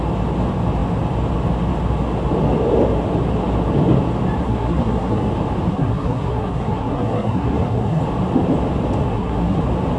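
Steady low running rumble of an E653 series electric train, heard from inside a passenger car while it travels at speed.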